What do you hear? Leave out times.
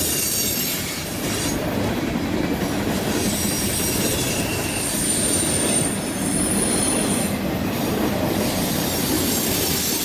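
Freight cars rolling past on a curve: a steady rumble of steel wheels on rail, with brief high-pitched wheel squeals coming and going at several different pitches.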